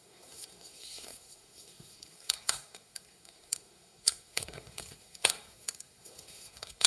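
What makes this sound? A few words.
plastic bag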